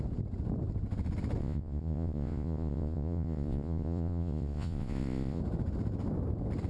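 Dirt bike engine running as the bike rides a single-track trail, mixed with wind buffeting on the helmet-mounted microphone.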